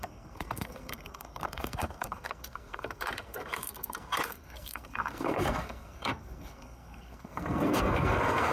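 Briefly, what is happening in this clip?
Keys jangling and a padlock clicking and rattling against a metal hasp while it is unlocked.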